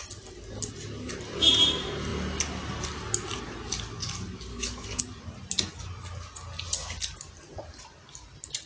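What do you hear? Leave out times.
A person eating with her hand: chewing and many small wet mouth clicks and smacks, with fingers squishing and mixing rice and dal on a plate.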